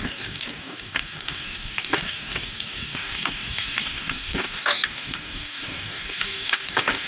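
Pork frying in a pan for a curry: a steady sizzle with scattered crackles and pops.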